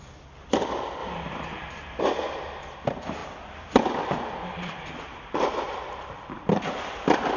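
Tennis ball struck with a racket in a rally on a clay court: sharp pops roughly every second and a half, with fainter knocks between, each ringing on in the echo of a covered hall.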